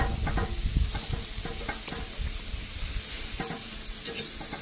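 Pork steaks sizzling on a hot cast-iron grill grate over charcoal, with a few light clicks as a fork moves the meat.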